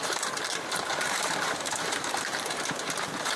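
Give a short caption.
Cooking sounds: utensils stirring, clinking and scraping in a pot, with irregular clicks and knocks over a faint hiss.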